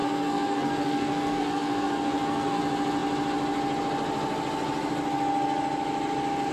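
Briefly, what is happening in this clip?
Multi-head computerized embroidery machine running at speed, its needle bars stitching and perforating a quilted foam panel: a steady mechanical hum over rapid needle strokes.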